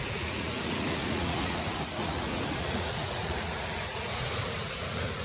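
Steady rush of falling water from a waterfall, an even, unbroken hiss.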